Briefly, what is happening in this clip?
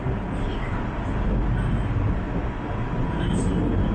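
Running noise inside a KTM Class 92 electric multiple unit in motion: a steady low rumble of wheels on the rails, with a steady high tone and occasional clicks.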